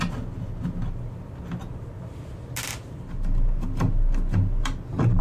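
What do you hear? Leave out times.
Screwdriver taking small screws out of a valve radio's metal front panel: scattered faint clicks and metal scrapes.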